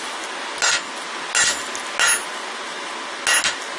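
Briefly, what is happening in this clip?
Hand hammer striking red-hot jackhammer-bit steel on an anvil.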